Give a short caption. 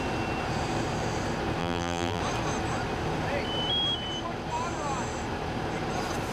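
Fire engine running steadily with its pump working, and a fire hose spraying water, as one constant rumble and rush.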